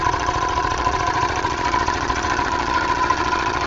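Jiangfa single-cylinder diesel engine running steadily, driving an NS 100 irrigation water pump at about half throttle, with an even, rapid beat.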